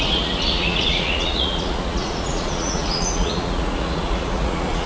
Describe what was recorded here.
Birds and wind in forestLom Uši Pro, MixPre II.